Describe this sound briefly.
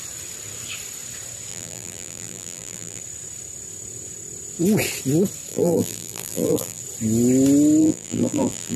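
Steady high-pitched insect drone over a faint hiss.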